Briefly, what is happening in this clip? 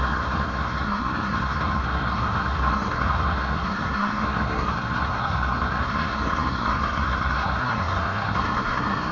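1992 GMC TopKick dump truck's engine running steadily while its hydraulic hoist raises the dump body.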